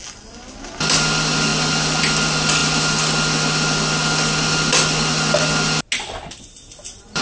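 MIG welder arc running on a steel bracket, a steady sizzle with a low hum and an occasional pop. It runs for about five seconds, cuts off, and strikes up again about a second and a half later for a second bead.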